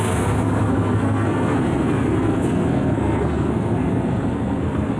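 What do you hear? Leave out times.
A train passing.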